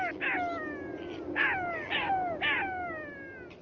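Jackal howling: a run of about six high, wailing calls, each sliding steeply down in pitch and trailing off, growing fainter toward the end.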